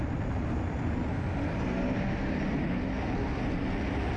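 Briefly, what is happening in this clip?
Personal watercraft's Rotax 1503 three-cylinder engine running at speed, with heavy wind and water rush on the microphone and a faint high whine.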